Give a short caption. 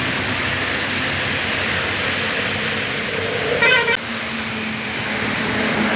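Rain and road traffic on a flooded street.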